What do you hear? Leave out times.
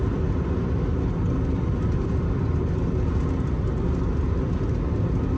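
Car driving at road speed: steady low rumble of road and engine noise heard from inside the car.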